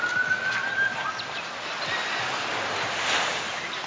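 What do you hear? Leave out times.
An emergency-vehicle siren wailing.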